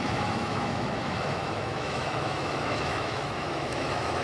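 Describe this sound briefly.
The twin jet engines of an ANA Boeing 737 airliner during its landing roll-out.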